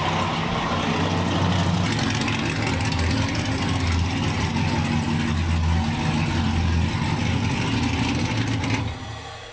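Supercharged engine of a square-body Chevrolet pickup running at a steady idle, a deep even hum heard from behind the truck near its exhaust.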